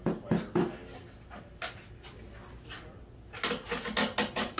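Hand taps knocking a melamine-faced particleboard drawer-box panel down onto its glued dowels at the corner joint. Three quick knocks come first, a single sharper tap about two seconds in, then a fast run of about eight knocks near the end.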